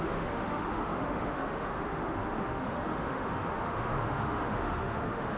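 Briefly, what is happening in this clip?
Road traffic noise.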